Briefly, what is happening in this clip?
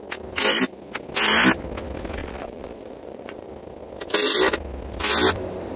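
Cordless driver sinking six-inch HeadLok timber screws into a white oak beam, running in short bursts.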